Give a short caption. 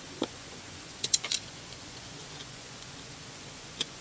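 Scattered light clicks and knocks of hard plastic as a small cooling fan and its plastic brackets are handled and pressed together by hand. The clicks are spread out.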